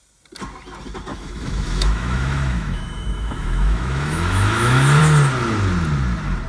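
VW Passat B5's 1.9 TDI AVB four-cylinder turbodiesel starting under half a second in, then being revved in repeated blips, the pitch rising and falling each time, up to about 4000 rpm.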